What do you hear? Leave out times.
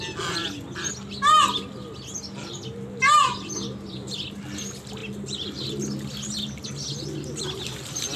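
Ducks splashing and bathing in a small pool, with birds chirping and calling around them.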